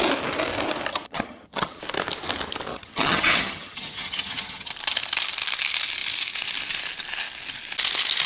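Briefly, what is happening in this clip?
A string of kitchen sounds.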